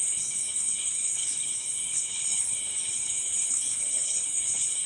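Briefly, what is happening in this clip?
A night chorus of crickets: a steady, high-pitched trilling at several pitches at once, unbroken throughout.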